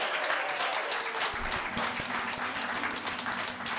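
Audience applauding, a dense patter of many hands clapping, with a low thud about one and a half seconds in.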